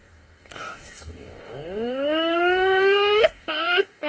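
A woman's wordless vocal sound, muffled behind her hand: a sharp breath about a second in, then a long rising, held "ooh" and two shorter falling notes near the end.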